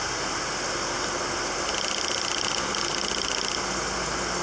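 A small bird calling in rapid, evenly repeated high notes, two short runs about one and a half seconds in, over a steady background hiss.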